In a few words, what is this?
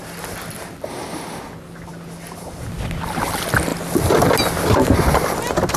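fish splash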